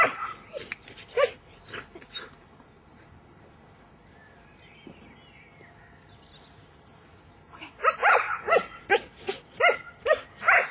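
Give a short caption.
A dog barking in short, high yips.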